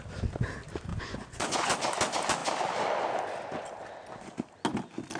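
Small-arms gunfire: a quick string of about half a dozen shots one and a half seconds in, then another shot near the end.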